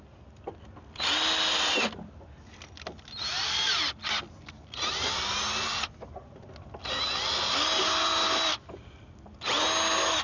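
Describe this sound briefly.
Cordless drill run in about seven short bursts, each spinning up and winding down, as it countersinks and drills bolt holes into a fiberglass boat deck. The countersinking chamfers the gel coat so it doesn't chip or crack when the holes are drilled.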